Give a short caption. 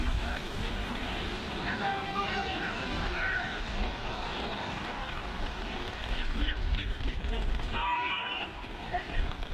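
Steady rain falling on an umbrella, with wind rumbling on the microphone and footballers shouting across the pitch now and then.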